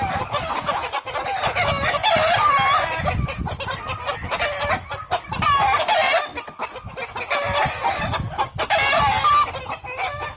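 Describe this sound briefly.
Chicken squawking and clucking loudly and almost without pause, agitated calls while it fights an owl.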